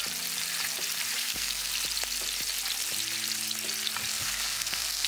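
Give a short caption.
Masala-coated fish pieces shallow-frying in hot oil on a flat iron tawa: a steady, loud sizzle of bubbling oil, with the odd click of a metal spatula against the pan.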